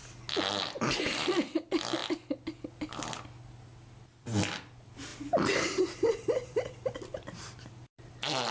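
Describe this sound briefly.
A series of farts: about six bursts, some short and some long and sputtering.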